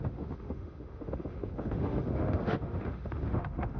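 Wind buffeting the microphone: a loud, rough rumble with crackles and no clear engine note.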